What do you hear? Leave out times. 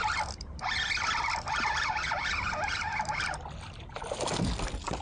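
Fishing reel whirring steadily as line is worked in during a fight with a hooked snook.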